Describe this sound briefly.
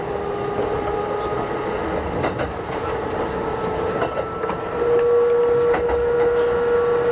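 Kintetsu 8600 series electric train running.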